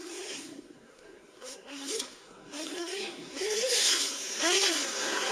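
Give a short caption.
Traxxas T-Maxx nitro RC truck's modded 3.3 engine with a drilled-out resonator pipe, revving hard in repeated bursts as the truck is driven, its pitch rising and falling, and dropping back toward idle between bursts.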